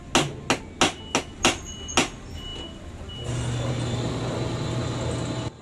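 Light hammer taps on the pivot rivet of a pair of fishing scissors, peening it to tighten loose blades: about eight sharp strikes at roughly three a second, stopping about two seconds in. A steady machine hum follows from about three and a half seconds in and cuts off suddenly near the end.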